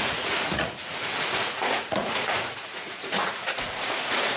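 Plastic bubble wrap rustling and crinkling as a wrapped package is lifted out of a cardboard box and handled, with irregular sharper crackles.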